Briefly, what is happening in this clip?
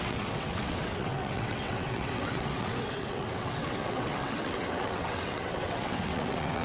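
Double-stack container cars of a freight train rolling past close by: steady, loud noise of steel wheels running on the rails, with a faint steady whine over it.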